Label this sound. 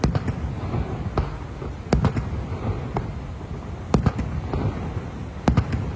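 fireworks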